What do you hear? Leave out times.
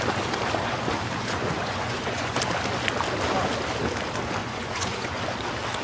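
A steady outdoor rushing noise.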